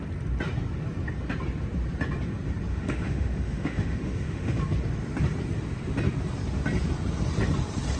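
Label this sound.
goods train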